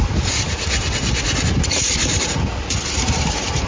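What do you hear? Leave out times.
A hand rubbing dry flour through a wire-mesh sieve, a soft, steady scratchy rubbing with small ticks.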